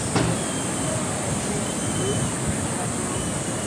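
Steady rush of breaking ocean surf, with faint distant voices of people in the water and a sharp click about half a second in.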